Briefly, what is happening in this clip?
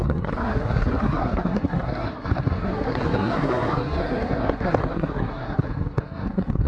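Airflow buffeting the camera microphone of a tandem paraglider in flight: a loud, steady, fluttering rush, with a few brief dips.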